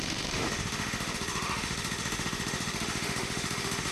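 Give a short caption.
Small go-kart engine idling with an even, rapid putter.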